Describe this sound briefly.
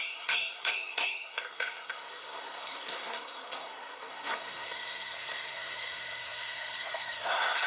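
Hand hammer striking red-hot steel on an anvil in quick runs of blows, the anvil ringing with each strike: a tomahawk head being forged from a horseshoe rasp.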